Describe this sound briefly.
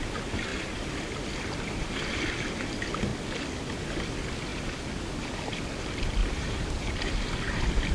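Kayak paddle strokes splashing and water lapping against the kayak.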